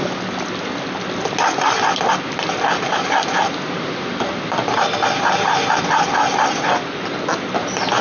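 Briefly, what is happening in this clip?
Tamarind paste simmering in a pan with a steady bubbling hiss.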